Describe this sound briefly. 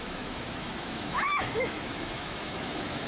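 Water pouring over a low dam spillway and splashing into the river below: a steady rush that grows a little louder as the falling water gets closer.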